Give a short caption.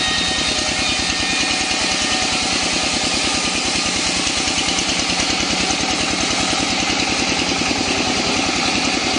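A sawmill's vertical band saw running steadily while planks of waru wood are fed through the blade. Its drive makes a constant engine-like drone with a fast, even pulse.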